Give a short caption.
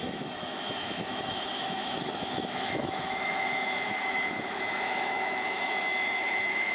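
Big farm tractors pulling loaded trailers along a highway: diesel engine and tyre noise from a Claas Axion tractor.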